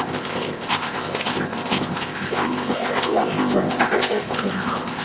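Rapid, continuous plastic clicking of a 4x4 Rubik's-type cube being turned quickly by hand during a speedsolve.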